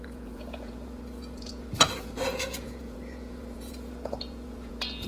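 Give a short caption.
Kitchen knife chopping vegetables on a cutting board.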